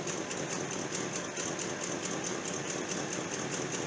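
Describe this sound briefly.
Carbureted V8 engine idling steadily soon after start-up on a freshly rebuilt four-barrel carburetor, with a fast, even valve-train ticking over the idle.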